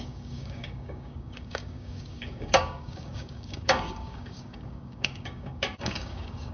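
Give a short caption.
Scattered sharp metallic clinks and clunks, some ringing briefly, as a new 14.25-inch cast-iron brake rotor with integral hub is slid onto a Ford F-250 Super Duty's front spindle and handled, over a steady low hum.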